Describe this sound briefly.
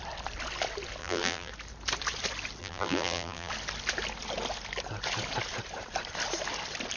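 Water splashing and sloshing in irregular bursts as a common carp, shot with a slingshot arrow on a line, thrashes while it is being hauled in.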